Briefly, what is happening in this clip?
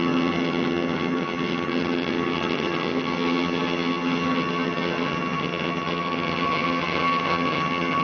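Double-deck push-pull train pulling out of an underground station, with a DB Class 147 electric locomotive pushing at the rear.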